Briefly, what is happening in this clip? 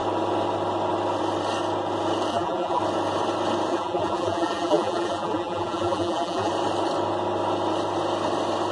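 Electric wood lathe running with a steady motor hum while a hand-held chisel cuts into the spinning wooden spindle.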